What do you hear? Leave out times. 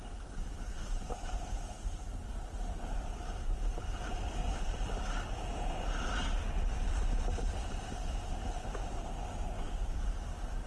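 Wind buffeting the camera's microphone during a downhill ski run, a steady low rumble, with the hiss and scrape of skis on packed snow swelling and easing through the turns.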